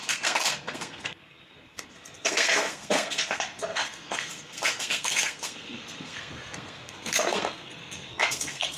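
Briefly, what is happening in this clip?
Labrador chewing a clear plastic bottle.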